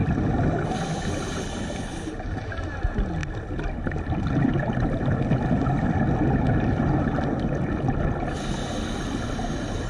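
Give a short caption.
A scuba diver breathing through a regulator, heard underwater.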